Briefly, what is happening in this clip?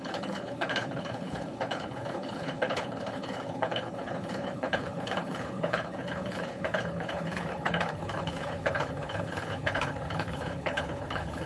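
Water-driven stone mill grinding: the upper millstone turns with a steady grinding noise while the wooden feed stick under the grain hopper rattles against the turning stone in rapid, irregular knocks that shake grain down into the eye of the stone.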